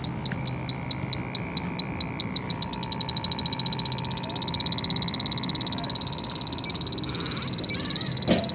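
Bacharach H10 Pro refrigerant leak detector ticking, the ticks speeding up from a couple a second into a rapid, nearly continuous high beep as its probe picks up a trace of gas; whether this is a real leak or a false hit on the beer case is uncertain.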